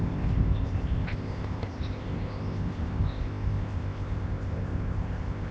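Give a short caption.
Steady outdoor city ambience on a harbour promenade: an even low rumble throughout, with a few faint, brief higher sounds.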